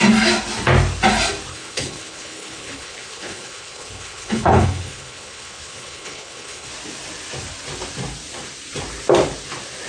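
Vegetables sautéing faintly in a kadhai, broken by a few scattered knocks and clatters of kitchen utensils: a cluster near the start, one about midway, and one shortly before the end as stirring with a wooden spatula begins.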